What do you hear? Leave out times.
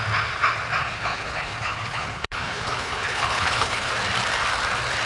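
Model railway trains running on the layout's track, their wheels clicking steadily over the rail joints.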